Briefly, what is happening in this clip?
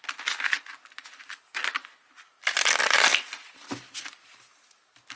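A tarot deck being shuffled in several short rustling bursts.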